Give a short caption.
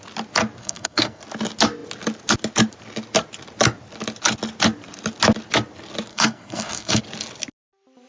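Slime being worked by hand.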